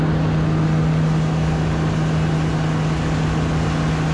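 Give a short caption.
Wakesurf boat's inboard engine running at a constant towing speed, a steady unchanging drone, over the continuous rush of the churning wake.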